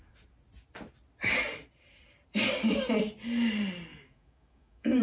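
A woman's breathy gasps and sighs of exertion from lifting heavy furniture, with a short low groan in the middle and another brief gasp near the end, separated by pauses. Two faint taps about a second in.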